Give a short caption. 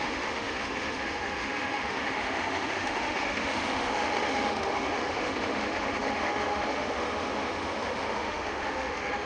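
Detroit Diesel Series 60 inline-six diesel in a 1992 Peterbilt 379 idling steadily.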